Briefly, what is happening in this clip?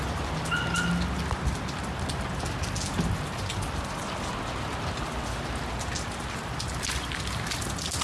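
Steady rain falling.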